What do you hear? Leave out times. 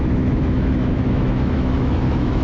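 Bajaj Pulsar NS200's single-cylinder engine running steadily while riding at road speed, with wind rush on the microphone.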